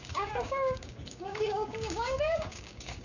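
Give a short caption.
Children's voices making sounds without clear words.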